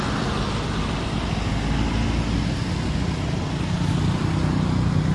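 A motor engine running steadily with a low hum, growing a little louder in the second half.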